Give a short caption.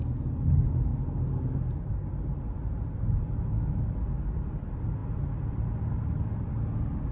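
Steady low rumble of a 2005 Mercedes-Benz C320 cruising at a constant speed: road and tyre noise with its 3.2-litre V6 engine, heard from inside the cabin.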